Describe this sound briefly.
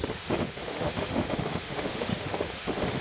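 Wind buffeting the microphone on an open motorboat under way, over a steady rush of water along the hull; the loudness surges and dips with the gusts.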